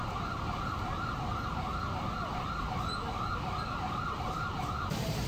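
Emergency vehicle siren on a rapid yelp, its pitch swooping up and down about three times a second. It cuts off abruptly about four and a half seconds in, leaving background noise with a low hum.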